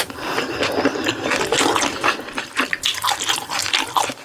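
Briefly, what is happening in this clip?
Close-miked chewing and crunching as a person eats a mouthful of bulgogi and rice, with many short irregular clicks and wet mouth sounds.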